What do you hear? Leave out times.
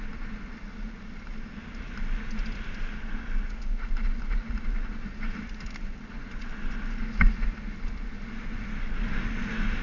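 Mountain bike descending a dirt singletrack, heard from a camera mounted on the bike: wind rumbling on the microphone and tyres rolling over dirt, with the bike rattling and sharp knocks as it hits roots and bumps.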